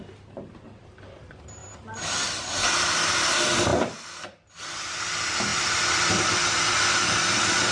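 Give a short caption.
Ryobi cordless drill running under load against a widebody fender panel while fixing it on with screws. It runs in two goes.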